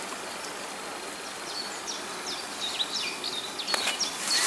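A small songbird chirping repeatedly in short, quick downward notes from about two seconds in, over a faint steady background hiss, with a couple of faint clicks near the end.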